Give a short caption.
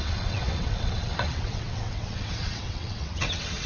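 A 36-inch landscape rake dragged across lawn to spread top dressing, heard faintly over a steady low rumble.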